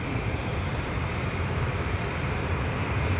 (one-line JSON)
{"title": "Flughafen Berlin-Tegel (TXL), Flughafen Tegel, Berlin, Deutschland - Berlin. Flughafen Tegel – Überflug", "date": "2011-06-05 19:30:00", "description": "Standort: Wanderweg am westlichen Ende des Flughafens. Blick Richtung West.\nKurzbeschreibung: Jogger, Passagiermaschine, Fahrradfahrer.\nField Recording für die Publikation von Gerhard Paul, Ralph Schock (Hg.) (2013): Sound des Jahrhunderts. Geräusche, Töne, Stimmen - 1889 bis heute (Buch, DVD). Bonn: Bundeszentrale für politische Bildung. ISBN: 978-3-8389-7096-7", "latitude": "52.56", "longitude": "13.26", "timezone": "Europe/Berlin"}